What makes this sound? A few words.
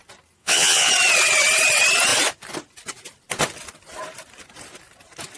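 power drill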